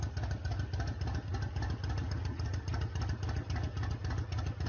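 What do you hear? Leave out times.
Custom big scooter's engine running, steady with a slight waver in pitch.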